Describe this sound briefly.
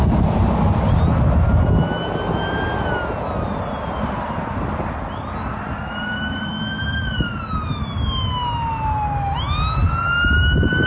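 Sirens of a fire battalion chief's pickup and a Sutphen fire engine on a run.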